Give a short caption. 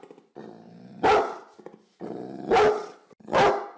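Large dogs barking with deep barks, from two recordings. The first is a dull, hissy run of quick barks that stops suddenly.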